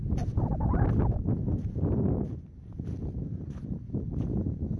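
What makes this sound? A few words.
footsteps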